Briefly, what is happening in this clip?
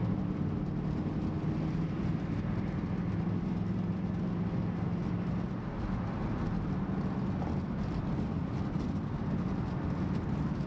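Cab of a 1994 Ford F150 with its 5.0 V8 cruising at about 65 mph on the freeway: a steady engine drone mixed with road and wind noise through a cracked and taped window.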